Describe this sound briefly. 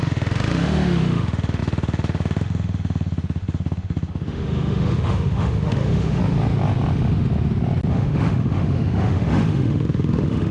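ATV engine running under way on a trail.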